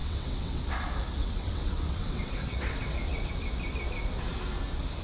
Fugang, Taoyuan County - train runs through
Cicada and bird sound, train runs through, Traffic sound